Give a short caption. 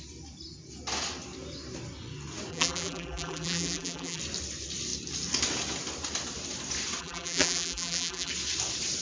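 Garden hose spraying water over bird cages, a steady hiss, with caged birds fluttering their wings in the spray.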